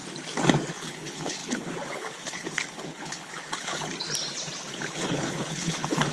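Shallow creek water running and rippling over rocks, with scattered knocks and rustles over it.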